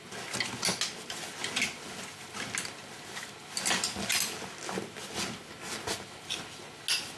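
Clothes hangers scraping and clinking along a metal clothes rail as garments are pushed aside: a run of irregular clicks and rattles, with the sharpest click about seven seconds in.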